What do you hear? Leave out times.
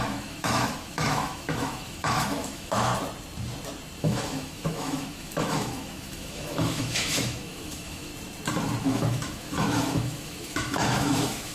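Slotted metal spatula tapping and scraping against a nonstick frying pan while a thin egg omelette is worked loose.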